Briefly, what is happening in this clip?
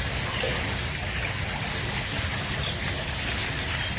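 Forest stream flowing: a steady rush of moving water.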